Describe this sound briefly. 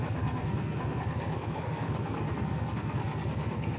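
Indian Scout Bobber's V-twin engine.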